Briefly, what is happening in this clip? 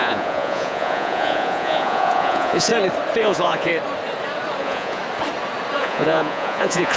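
Boxing arena sound: crowd noise and voices, with occasional short thuds of gloved punches landing.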